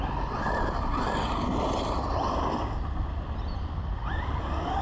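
Maverick Quantum 2 Flux RC monster truck driving hard: its brushless electric motor whines up and down in pitch as it accelerates and slows, over a steady rush of noise, with a rising whine near the end.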